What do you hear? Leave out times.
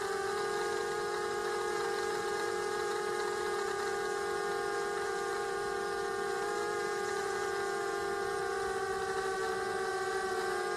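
Quadcopter's electric motors and propellers whining steadily in flight, heard from the camera on the quad itself. The pitch wavers with throttle and dips briefly several times.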